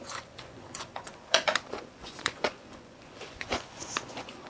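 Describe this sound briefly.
Close-miked chewing of a Korean chive pancake (buchimgeon): slow, steady mastication with many small, irregular clicks from the mouth and teeth.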